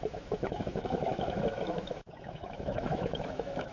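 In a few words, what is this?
diver bubbles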